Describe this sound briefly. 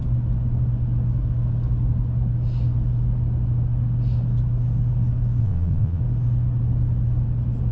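Steady low rumble of a KTX-EUM high-speed train running, heard inside the passenger cabin, with a few faint light ticks.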